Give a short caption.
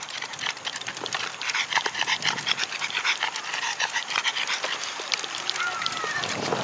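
Boston terrier panting rapidly and hard, out of breath from running.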